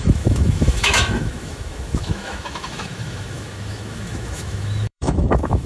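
A vehicle engine running at idle, a low steady rumble. It breaks off briefly a little after four and a half seconds in.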